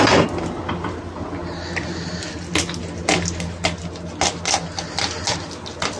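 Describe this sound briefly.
Kitchen knife cutting and scraping through a salmon on a cutting board: irregular clicks and taps of the blade on the board, with a few louder knocks.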